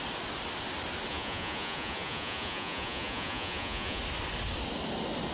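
Steady rush of water pouring over a low dam spillway.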